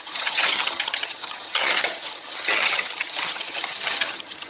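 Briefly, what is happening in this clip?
Thin plastic packing wrap being crumpled and pulled away by hand, a continuous crinkling and rustling that swells and fades irregularly.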